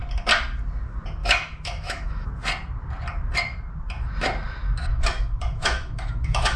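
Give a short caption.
Irregular light metallic clicks and taps as small marking-out tools are handled against steel frame plates, over a steady low hum.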